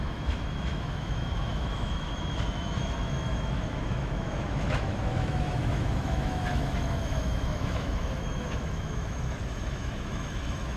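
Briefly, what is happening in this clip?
Trams on street track running through a junction, over a steady rumble of traffic.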